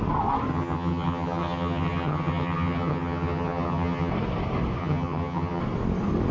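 Steady wind noise on a chest-mounted action camera's microphone as a bicycle rides along a road, mixed with car traffic running alongside.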